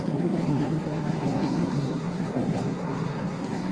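A children's car ride running, its small jeeps circling the track with a steady rumble, under the faint chatter and calls of a crowd.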